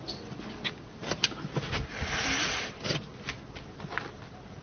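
Long iron tandoor rods clinking and scraping against the clay tandoor as rotis are pulled off its inner wall: a series of sharp clicks and knocks, the loudest about one and a half seconds in, with a short rushing noise near the middle.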